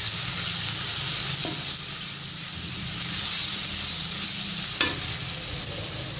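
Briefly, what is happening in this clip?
Onion-and-tomato masala sizzling in hot oil in an aluminium karahi while a wooden spoon stirs and scrapes through it.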